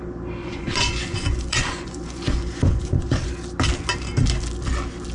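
A mixing spoon stirring a stiff flour-and-butter batter in a stainless steel bowl, clinking and scraping against the metal sides in irregular strokes that begin about a second in.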